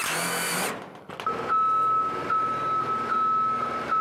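A cordless impact driver sinks a screw through the steel ceiling panel, a brief loud whir with a rising whine. Then, about one and a half seconds in, a scissor lift starts moving: its motor runs under a steady high motion-alarm tone that pulses slightly about once a second.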